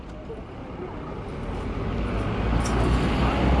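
Road traffic: a motor vehicle approaching on the street, its engine rumble and tyre noise growing steadily louder.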